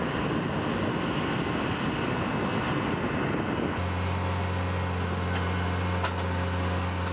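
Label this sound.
cargo loader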